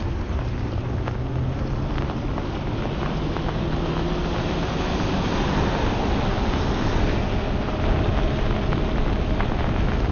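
Wind rushing over the microphone and tyres hissing on a wet road as an e-bike rides through rain, growing a little louder as the bike picks up speed.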